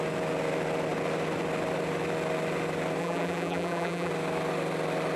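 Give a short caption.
Multirotor drone's motors and propellers buzzing steadily: a constant, even-pitched hum with several steady tones.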